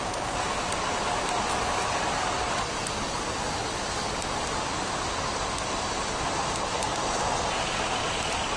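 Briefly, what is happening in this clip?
Tracked armoured fighting vehicle running, a steady noisy drone of engine and tracks with a faint higher whine that shifts several times.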